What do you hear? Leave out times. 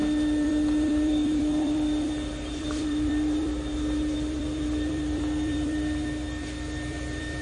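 An electric motor supplying air to the paint spray gun spins up to a steady whine.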